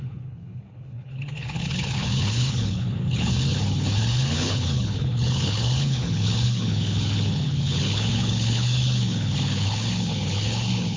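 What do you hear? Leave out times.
SUV engines revving hard under load in a vehicle tug of war, the pitch rising and falling over and over and easing off briefly a few times.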